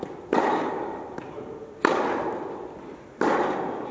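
Tennis ball struck by rackets in a rally, three sharp hits about a second and a half apart, each ringing out in the echo of an indoor tennis hall.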